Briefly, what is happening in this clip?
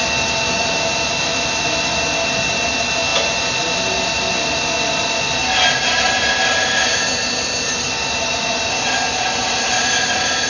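Laguna 14|12 bandsaw running steadily.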